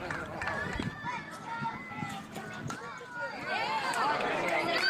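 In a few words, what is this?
baseball bat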